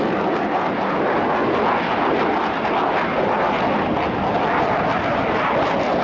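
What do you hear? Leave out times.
A Mitsubishi F-15J fighter's twin Pratt & Whitney F100 turbofans give a loud, continuous jet noise as it flies a display manoeuvre overhead.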